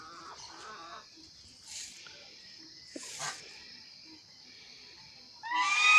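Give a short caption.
Farmyard poultry calling.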